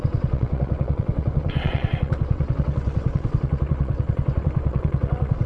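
Motorcycle engine idling with an even, steady beat. A brief scratchy noise and a click come about one and a half seconds in.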